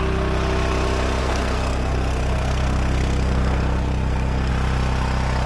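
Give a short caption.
Trash pump running steadily with its suction hose in a shallow puddle, drawing in air along with water. The intake is running dry: not enough water is reaching it to keep the pump fed.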